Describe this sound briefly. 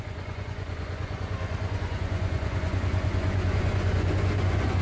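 Honda NT700V Deauville's 680 cc V-twin idling steadily.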